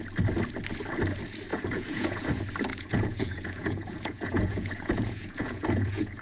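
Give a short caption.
Water rushing and splashing along the hull of a Hobie Outback pedal-drive kayak under way, with wind on the microphone, an uneven noise that swells and dips continually.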